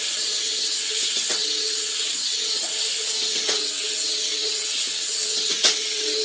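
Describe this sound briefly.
Electric angle grinder fitted with a sanding disc running steadily, sanding the slats of a wooden lattice sphere: a constant motor whine over a hiss of abrasive on wood, broken by a few short sharp clicks.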